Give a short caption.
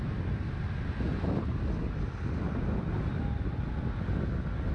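Heavy wind rumble buffeting the microphone of a camera moving at road speed, loud and steady.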